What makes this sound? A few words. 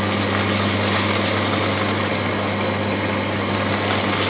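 paper shredder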